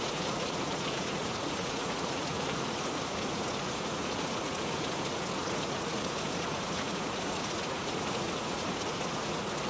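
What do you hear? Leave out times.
Recorded rain ambience: a steady, even hiss of rainfall.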